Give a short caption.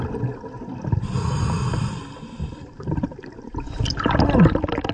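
Scuba diver breathing underwater through an open-circuit regulator.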